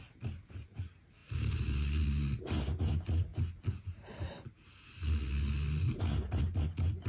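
A sleeping dog snoring loudly: two long snoring breaths, each a deep rumble followed by a fast rattle.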